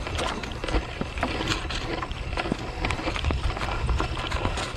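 Footsteps of several people walking quickly through long grass: irregular footfalls and rustling.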